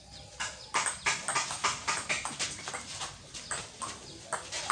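Table tennis rally: the celluloid ball clicking off the bats and the table in a quick, fairly even rhythm of about three hits a second, starting about a second in.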